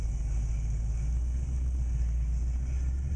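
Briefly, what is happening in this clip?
Pickup truck engines rumbling low and steady.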